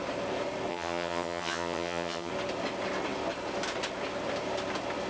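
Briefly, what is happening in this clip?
Diesel railcar running along the line, heard from inside the driver's cab: a steady engine drone with a held whine, and the wheels clicking over rail joints and points.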